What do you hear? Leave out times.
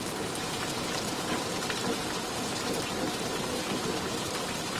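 Heavy rain mixed with hail pelting down in a dense, steady hiss, with many scattered sharp ticks of hailstones striking hard surfaces.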